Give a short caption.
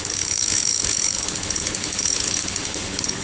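Fishing reel being wound: a few single clicks.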